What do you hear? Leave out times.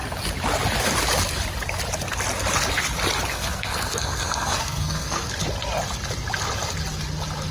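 Irregular splashing from a swimmer's one-armed freestyle strokes and finned kicks, over a steady low rumble.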